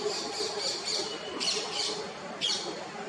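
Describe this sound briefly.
Birds calling harshly at a nest-site squabble between common mynas and black-rumped flameback woodpeckers.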